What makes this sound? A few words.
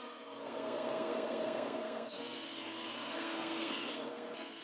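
bench grinder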